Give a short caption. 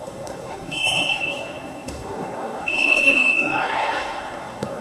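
Air-volleyball match sounds.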